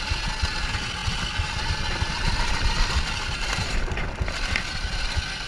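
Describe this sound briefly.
Kuberg Ranger 14 kW electric off-road motorbike ridden fast over a bumpy dirt trail.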